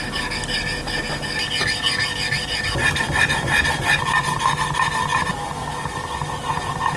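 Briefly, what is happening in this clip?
A small steel blade being honed by hand: faint back-and-forth rubbing of steel on a wet sharpening stone.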